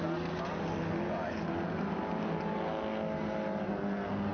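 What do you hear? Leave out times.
Hornet-class dirt-track cars racing on the oval. Their small engines rev up and down continuously as they lap, with several engine pitches overlapping.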